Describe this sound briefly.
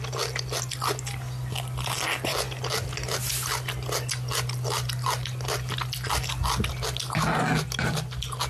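Close-miked crunching and chewing of raw cabbage leaves: many quick, crisp crunches one after another, over a steady low hum.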